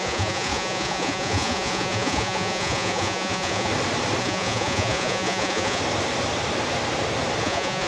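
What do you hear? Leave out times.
A departing train's passenger coaches roll past on the rails in a steady rumble.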